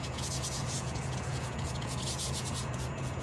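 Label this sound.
paintbrush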